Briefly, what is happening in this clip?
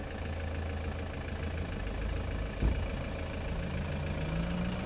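A van's engine running close by as it pulls away slowly, its pitch wavering up and down.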